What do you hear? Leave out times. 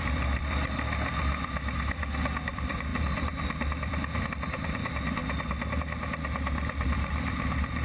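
Model jet turbine running steadily at low power, heard from a camera on the airframe as the RC jet taxis on asphalt, with a steady low rumble under the engine sound.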